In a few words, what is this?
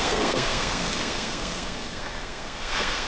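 fabric rustle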